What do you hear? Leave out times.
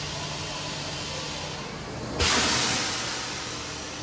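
Compressed-air paper airplane launcher firing.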